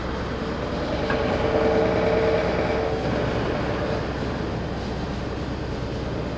EC-1 młoty 2
EC-1 Lodz